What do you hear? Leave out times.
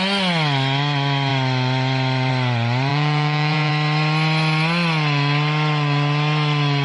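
Old gas chainsaw at full throttle cutting into wood, its pitch sagging and recovering as the chain loads up in the cut, with a couple of brief dips.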